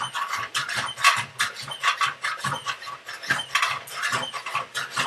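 NAO humanoid robot walking: the grinding whir of its leg joint motors and the shuffle of its steps come in quick, scratchy pulses, then stop near the end.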